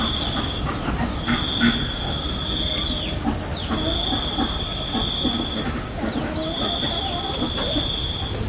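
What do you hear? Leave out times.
Insects calling: a steady high drone.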